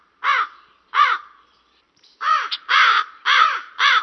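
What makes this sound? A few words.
crow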